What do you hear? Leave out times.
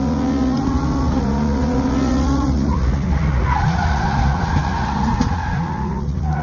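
Turbocharged BMW M50B30 straight-six in an E36 drift car, heard from inside the cabin, revving hard with its pitch rising and falling again and again as the car drifts.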